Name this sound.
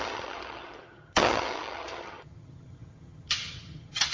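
pistol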